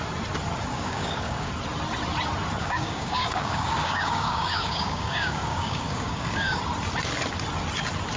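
Quail giving a run of short, high chirps through the middle, mixed with light clicks and rustles of the wicker basket and bamboo trap being handled.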